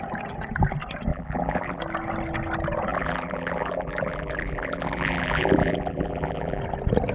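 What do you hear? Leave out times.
Underwater spearfishing.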